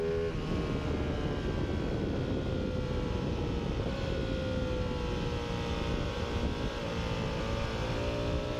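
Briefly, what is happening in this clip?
Ducati 1299 Panigale's 1285 cc Superquadro V-twin engine at high revs on track.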